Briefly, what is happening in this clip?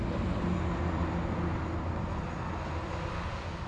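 A motor vehicle passing by.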